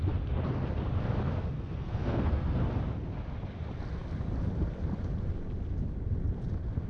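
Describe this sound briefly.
Wind buffeting the microphone of a helmet-mounted camera on a fast mountain-bike descent, over the rumble of tyres on a dirt trail.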